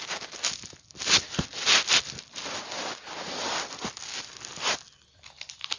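Crinkly plastic wrapper of a small toy packet being crumpled and torn open by hand, a dense crackling for about five seconds that then drops to a few faint ticks.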